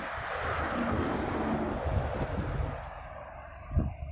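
Passing traffic heard from a moving motorcycle: a rush of tyre and engine noise from a vehicle going by close alongside, swelling and fading over about three seconds. Under it, the wind buffets the microphone, with a couple of sharper bumps near the end.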